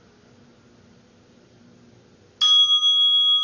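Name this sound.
bell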